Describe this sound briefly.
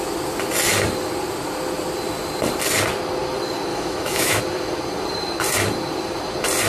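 Electric arc welding on steel plate.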